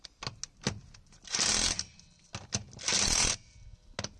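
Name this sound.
impact wrench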